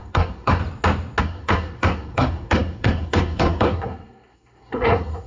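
A hammer striking in a steady run of about three blows a second. It stops about three and a half seconds in, and there is one more blow a second later: nails being driven while putting up a room's walls.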